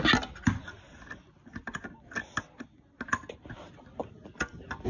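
Irregular clicking and tapping of hard objects being handled, a quick cluster of louder clicks at the start and then scattered lighter taps.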